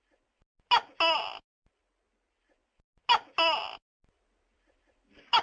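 Tokay gecko calling its two-note "to-kay" call, a short sharp note followed at once by a longer one. It repeats about every two seconds: two full calls, with a third starting at the very end.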